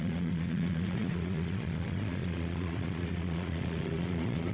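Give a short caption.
Diesel locomotive at the head of a passenger train, heard from a distance: its engine runs with a steady low hum as the train starts to depart the station.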